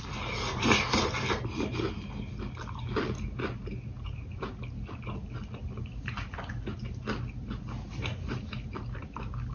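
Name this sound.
eating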